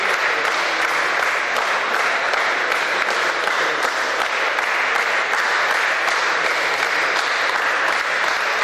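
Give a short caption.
Crowd applauding: steady, unbroken clapping from many hands that holds the same level throughout.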